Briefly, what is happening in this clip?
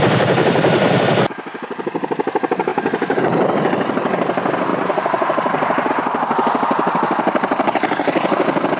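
Boeing CH-47F Chinook tandem-rotor helicopter flying close by, its rotor blades beating in a rapid, even chop.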